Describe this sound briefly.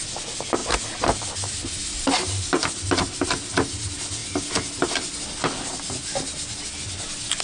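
Large kitchen knife chopping fresh coconut flesh on a plastic cutting board.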